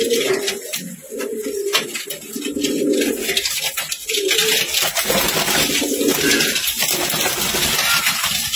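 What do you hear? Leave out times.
Fantail pigeons cooing: low, throaty coos in repeated, overlapping phrases, with a scratchy hiss and scattered clicks behind them.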